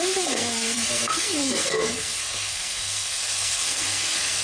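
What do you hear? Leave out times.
Sliced raw onions and green chillies sizzling in hot oil in a metal pan, stirred with a wooden spatula that scrapes and taps against the pan in frequent sharp knocks.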